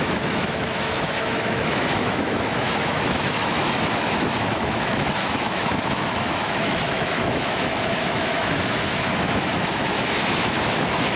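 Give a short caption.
Steady wind rush over an unshielded GoPro media-mount microphone on a 2021 Yamaha XSR900 at highway speed, with the motorcycle's engine and road noise underneath.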